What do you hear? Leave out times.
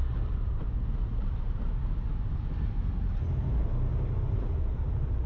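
Motorcycle running at a steady riding pace, with heavy wind rush on the microphone. A few short sharp knocks break through now and then.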